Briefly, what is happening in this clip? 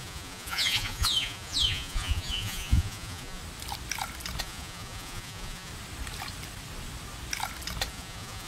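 Hands squeezing wet grated coconut in a clay bowl to press out coconut milk: faint wet squishing, with milk dripping back into the bowl.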